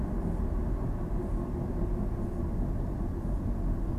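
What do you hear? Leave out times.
Car cabin noise while driving: a steady rumble of engine and tyres on the road.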